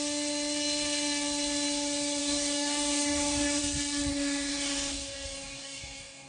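Cheetah 2212-13 brushless electric motor spinning a 9x6 APC pusher propeller at three-quarter throttle: a steady whine at one pitch. It is loudest around the hand launch, about four seconds in, then fades as the plane flies away.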